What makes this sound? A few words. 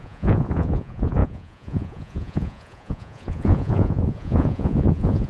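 wind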